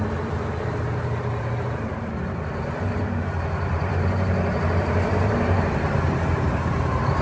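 Caterpillar 988B wheel loader's diesel engine running steadily as the loader moves with a heavy marble block on its forks. The drone grows a little louder about halfway through.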